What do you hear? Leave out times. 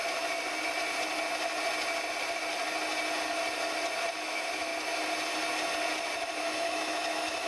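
A small bench metal lathe running steadily, its motor and gearing giving a steady hum and a high whine, while a tool cuts the internal thread in a steel adapter.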